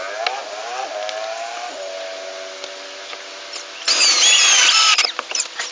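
Cordless drill driving screws into treated pine roof planks. The motor whirs up in pitch, then runs steadily. About four seconds in comes a louder, higher-pitched whine lasting about a second.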